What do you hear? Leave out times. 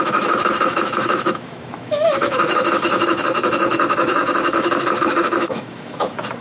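Marker drawing on a pumpkin's skin: quick scratching strokes with a squeaky tone under them, in long runs broken by short pauses.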